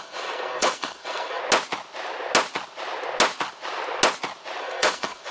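Bul Armory Axe C Hatchet 9mm pistol fired eight times at a steady pace, a shot a little under every second, each crack with a short echo after it.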